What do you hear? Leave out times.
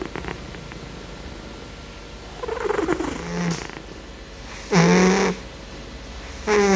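British Shorthair Blue cat snoring in its sleep.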